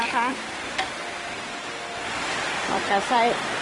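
Chicken and vegetables sizzling in a hot wok as they are stir-fried with a metal spatula, a steady hiss, with one sharp tap of the spatula against the wok about a second in.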